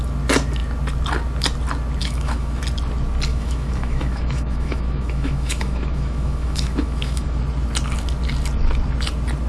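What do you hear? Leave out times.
Close-miked mouth sounds of a person chewing fried chicken with cheese sauce and rice, with many scattered short crunches and wet clicks. A steady low hum runs underneath.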